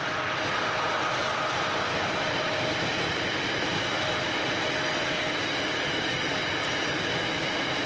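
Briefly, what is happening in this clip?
Coal hopper wagons of a freight train rolling past on steel rails.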